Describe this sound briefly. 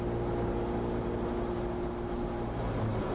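Light aircraft engine droning steadily in the cockpit during a landing approach.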